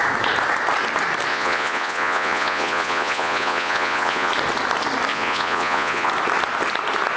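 Audience applauding, the clapping breaking out suddenly just after the start and going on steadily.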